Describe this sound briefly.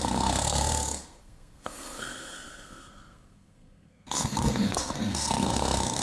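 Shar Pei dog snoring in its sleep.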